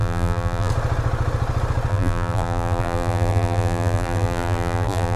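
Husqvarna 250's KTM-built single-cylinder engine idling steadily with an even, fast beat. A single sharp click near the end.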